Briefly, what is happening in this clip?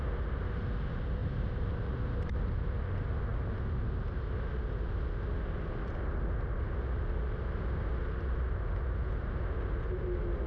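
Riding a Kugoo G-Booster electric scooter: a steady rush of wind and road noise on the microphone over a faint steady hum from the scooter.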